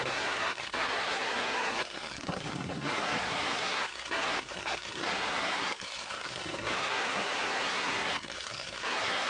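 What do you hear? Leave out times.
Wind buffeting the camera microphone: a loud rushing noise that drops out and comes back in uneven gusts.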